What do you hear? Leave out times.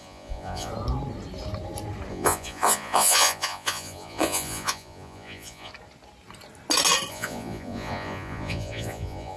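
Metal spoons clinking and scraping against a glass serving bowl and a small metal plate as broth is ladled out. The clinks are scattered and irregular.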